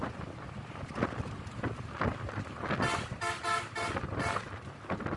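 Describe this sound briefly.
Road and wind noise of a moving vehicle heard from inside it.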